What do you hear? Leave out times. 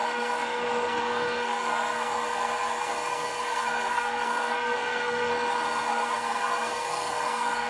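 Wood lathe running with a steady motor whine while a gouge cuts a spinning cherry plate blank, the cutting adding a hissing, scraping noise.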